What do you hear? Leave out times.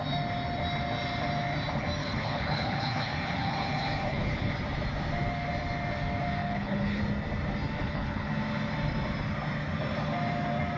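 Jet engines of several USAF Thunderbirds F-16 fighters running on the ramp.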